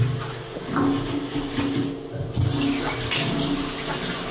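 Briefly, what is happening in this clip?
A few light knocks.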